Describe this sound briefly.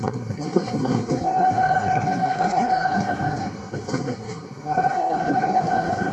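Indian Railways train horn sounding three long, steady blasts, heard from a moving passenger coach over the wheels clattering and rumbling on the rails.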